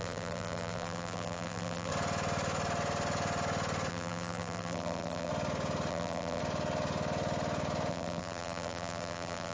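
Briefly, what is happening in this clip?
Rebuilt riding lawn tractor engine running steadily, exhausting through a welded-up muffler.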